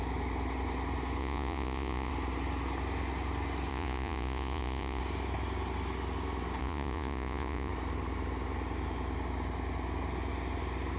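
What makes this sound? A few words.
tractor engine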